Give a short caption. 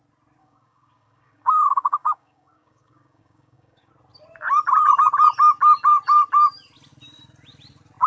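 Zebra dove (perkutut) cooing.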